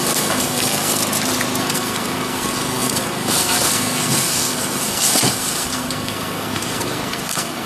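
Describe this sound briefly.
Camping gear being unloaded from the back of a small 4x4: scattered clicks, knocks and rustles of plastic bags and footsteps, over a steady low mechanical hum.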